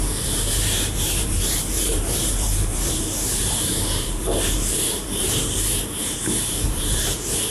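Whiteboard eraser rubbing across a whiteboard in quick, irregular back-and-forth strokes, a dry hissing scrub, with one louder stroke about halfway through.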